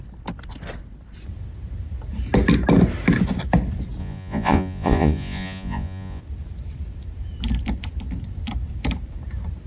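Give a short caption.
Small metallic clicks and scrapes of needle-nose pliers working stiff copper wires, straightening them in a wall electrical box.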